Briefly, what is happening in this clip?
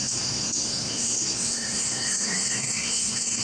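Forest insects chirring.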